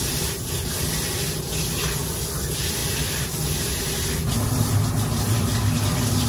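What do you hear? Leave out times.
Tap water running steadily.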